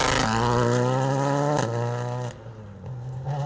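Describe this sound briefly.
Rally car's engine heard from inside the cabin, revving hard on a gravel stage.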